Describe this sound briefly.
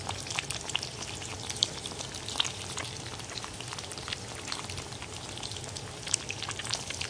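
Ferrets lapping water from a bowl.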